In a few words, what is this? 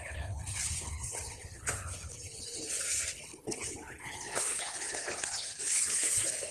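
leaves rustling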